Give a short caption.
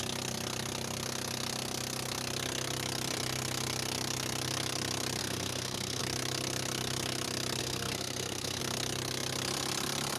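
Small engine of a motorized outrigger boat running steadily while underway.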